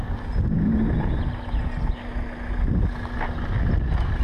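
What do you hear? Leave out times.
Wind buffeting the microphone of an action camera on a moving bicycle, a loud, gusty low rumble, with a few brief indistinct voice fragments.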